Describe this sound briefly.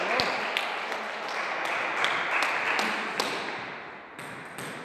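Table tennis ball clicking sharply off bats and table during rallies, echoing in a large hall.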